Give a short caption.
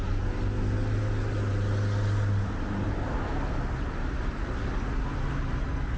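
Road traffic: a steady engine rumble from passing vehicles.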